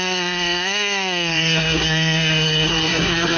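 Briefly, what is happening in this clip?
A small motor running with a high whine.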